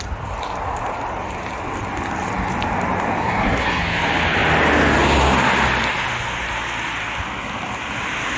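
Road noise from a moving vehicle: a low engine hum under tyre and air noise, swelling louder about halfway through and easing off again.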